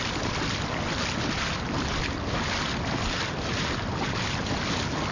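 Wind buffeting the microphone over water washing across a shallow reef flat, a steady rushing noise that rises and falls irregularly.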